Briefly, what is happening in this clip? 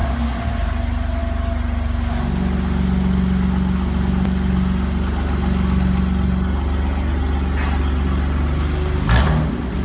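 BMW F82 M4's twin-turbo straight-six running through an Armytrix valvetronic exhaust, idling with a low steady burble and blipped a few times.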